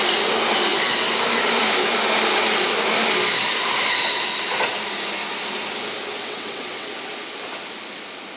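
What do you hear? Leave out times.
Seibu 40000 series electric train running past close by.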